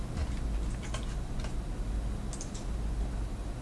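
A few scattered clicks of a computer mouse, with a quick cluster of clicks near three-quarters of the way through, over a steady low hum.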